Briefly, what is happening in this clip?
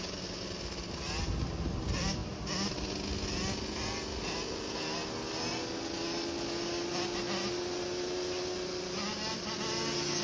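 Motorcycle engines running on a group ride, one held at steady revs with a nearly constant pitch.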